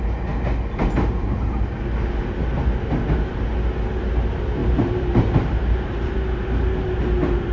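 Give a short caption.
Refurbished E231-0 series electric train running, heard from inside its motor car: a loud, steady rumble of wheels and running gear with irregular rail-joint clacks.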